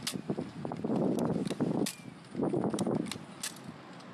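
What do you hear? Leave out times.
Nerf N-Strike Maverick revolver dart blaster being primed and fired.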